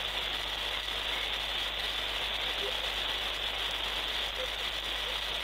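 Steady hiss of a telephone line with nobody talking, over a low steady hum.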